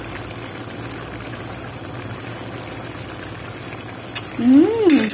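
Menudo simmering in a wok over a gas burner: a steady, even bubbling hiss. About five seconds in comes a short rising-and-falling hummed "mmm", then a few sharp metal clinks of a spoon against the wok.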